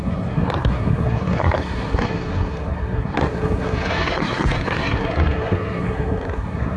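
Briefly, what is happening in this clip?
Aerial fireworks shells bursting: about eight sharp bangs at irregular intervals.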